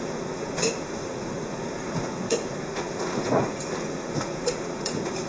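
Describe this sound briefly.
Scattered clinks and taps of bottles, metal shaker tins and a glass being handled and flipped in working-flair bartending.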